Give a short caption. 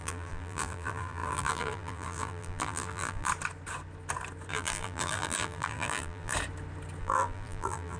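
Scissors cutting through a hard plastic cup: a string of irregular sharp snips and cracks of the plastic.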